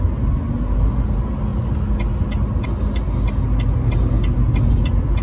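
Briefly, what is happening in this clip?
Steady low engine and road rumble heard inside a moving truck's cab.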